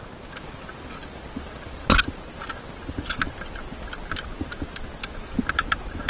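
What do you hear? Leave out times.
Climbing rope and metal climbing hardware being handled: a few sharp knocks spread out, two of them close together, with short spells of scraping and rustling between.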